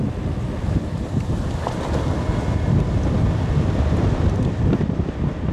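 Strong wind buffeting the microphone: a loud, uneven rumble.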